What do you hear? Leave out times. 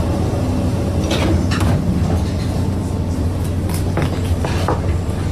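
Knife and cleaver knocking and clacking on a plastic cutting board as a large whole fish is cut up: scattered sharp knocks.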